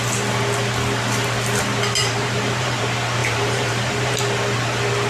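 Fingers picking at fried fish and rice on a plate, with a few small clicks, the sharpest about two seconds in, over the steady hum of an electric fan.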